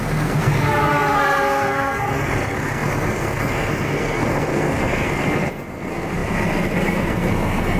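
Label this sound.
train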